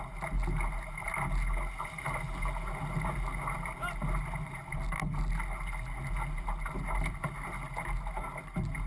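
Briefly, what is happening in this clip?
Six-person outrigger canoe under way at racing pace: steady rush of water and spray along the hull and outrigger float, with low wind rumble on the microphone and a few sharp knocks.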